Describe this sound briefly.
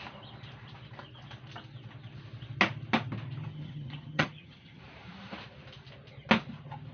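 A cardboard box being opened by hand, its flaps rustling and folding back, with four sharp cardboard snaps or knocks.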